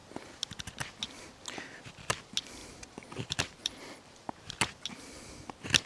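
Work Tuff Gear Red Wolf knife, a full-convex N690 steel blade, shaving a point onto a wooden tent peg with short reverse-grip strokes: an irregular string of brief slicing and scraping cuts through the wood.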